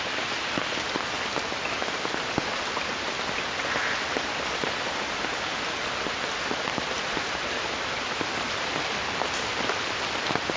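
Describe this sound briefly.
Steady rain on shallow water and wet mud, an even hiss with scattered sharp ticks.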